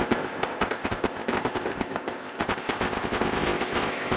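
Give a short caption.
Finale barrage of a professional fireworks display: aerial shells bursting in rapid, overlapping bangs with no pause between them.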